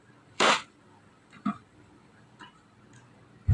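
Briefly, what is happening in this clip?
Hands handling parts on a monitor's plastic back casing.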